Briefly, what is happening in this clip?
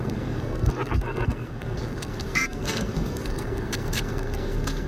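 Steady low rumble of a motor vehicle running close by, with scattered light clicks and rattles.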